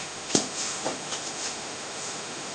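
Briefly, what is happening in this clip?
Tarot cards being drawn from the deck and laid down on a cloth-covered table: a few faint, scattered taps and soft slides of card on card, over a faint steady tone.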